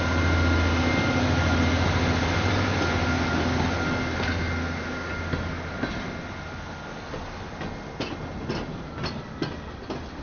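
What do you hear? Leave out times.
GE 80-ton centercab diesel locomotive approaching and passing at low speed.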